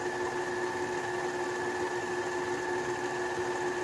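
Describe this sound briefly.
Electric stand mixer's motor running with a steady whine as its beater mixes flour and dry dough ingredients.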